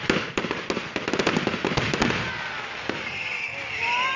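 Aerial fireworks bursting: a few separate bangs, then a rapid string of crackling reports from about one to two seconds in, and one more bang near three seconds.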